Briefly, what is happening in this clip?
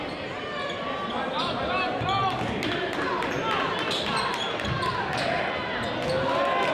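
Live sound of a basketball game in a gym: a basketball being dribbled on the hardwood floor, sneakers squeaking, and the crowd's chatter, all echoing in the hall.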